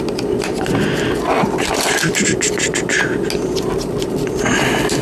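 Small clicks and scraping of a stripped-down plastic camera chassis being handled and turned over in the fingers, with a louder burst of rustling noise near the end.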